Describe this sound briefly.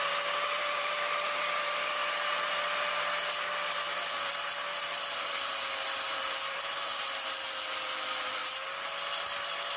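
Electric angle grinder spinning up and cutting through the steel diagonal struts of a REVA G-Wiz seat frame. Its pitch sags a little as the disc bites.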